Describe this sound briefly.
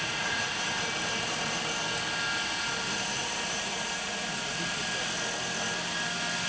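CNC cutting machine for mineral wool and foam running, its thin cutting band passing through a white slab: a steady mechanical whine with several held tones.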